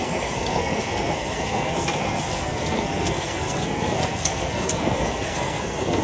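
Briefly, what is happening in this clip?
Sears and Roebuck de luxe flame sprayer, a kerosene-fired burner, running at full burn. Its preheated coil is vaporizing the fuel, and the flame makes a steady, unbroken rushing noise.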